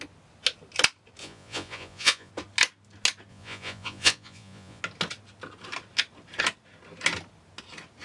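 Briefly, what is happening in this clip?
Brittle fiberglass laminate being pried and broken off a countertop edge by hand.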